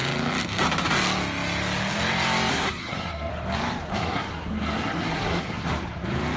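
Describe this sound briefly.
LS V8 engine of a Ford Mustang drift car revving hard.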